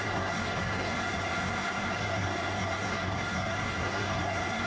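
A steady hum made of several fixed tones, unchanging in level throughout, with no beat or rhythm to it.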